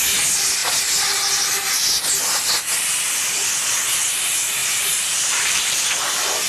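Compressed-air blow gun hissing steadily as it blows off a freshly machined metal part.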